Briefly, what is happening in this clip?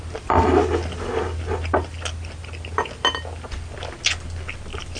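A person chewing and crunching mouthfuls of food, with chopsticks clicking against a metal bowl and occasional short breathy rushes of noise.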